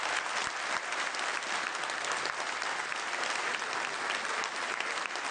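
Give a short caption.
Theatre audience applauding: dense, steady clapping of many hands.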